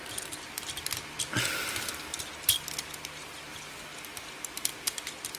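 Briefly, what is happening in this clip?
Small clicks and taps of a plastic transforming robot figure's parts being handled and pegged together.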